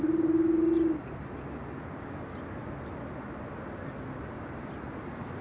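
A pigeon-like coo: one level call about a second long, loud and close, at the very start, then the steady background noise of a city street.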